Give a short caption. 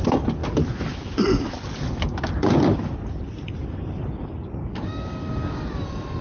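Small fishing boat's outboard motor running.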